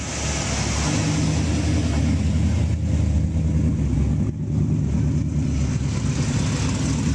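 Loud, deep engine note of big-engined cars cruising past at low speed. It is led by a supercharged V8 in an early Ford Mustang passing close by.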